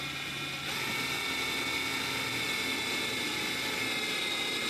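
Compact cordless drill-driver running at low speed as it drives a screw, a steady whir with a faint high whine. It gets louder about a second in.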